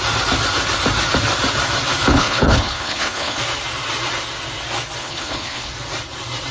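Food sizzling in a hot frying pan as the pan is handled and lifted, with a couple of knocks of the pan about two and a half seconds in; the sizzle slowly dies down.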